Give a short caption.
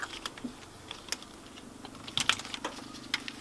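Fuel injector wiring connectors being unplugged by hand: a few scattered small plastic clicks and rattles over a faint low hum.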